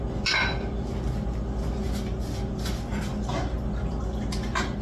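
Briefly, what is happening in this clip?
Kitchenware clatter: a few knocks and clinks of a bowl and a spoon against a cooking pot while ham pieces are added to fettuccine and stirred.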